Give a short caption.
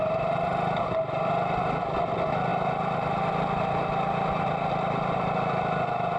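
Quarter midget's small single-cylinder Honda engine running in a steady drone at an even throttle, its pitch wavering only slightly, heard from the car's own onboard microphone.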